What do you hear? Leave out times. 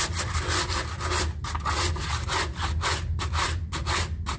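80-grit sandpaper on a hand sanding block scraping back and forth over hardened Bondo fiberglass filler on a truck's sheet-metal rocker panel patch, in rapid repeated strokes.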